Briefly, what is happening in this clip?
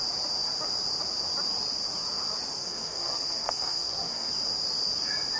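Insects chirring in one steady, high-pitched, unbroken drone. A couple of faint short calls sound briefly in the background.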